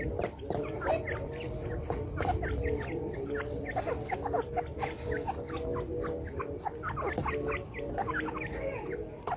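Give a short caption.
Grey francolins giving many soft, short chirping and clucking calls, irregular and scattered throughout, over a faint steady hum.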